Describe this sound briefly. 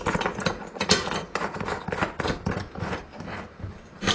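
Nuts and bolts of a roof-rack mounting bracket being tightened with a hand tool.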